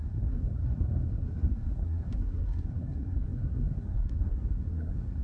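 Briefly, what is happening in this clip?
Steady low rumble of a car heard from inside its cabin.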